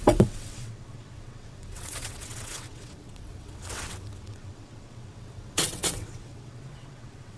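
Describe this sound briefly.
Scattered small clicks and knocks of kitchen objects being handled, with a few louder ones.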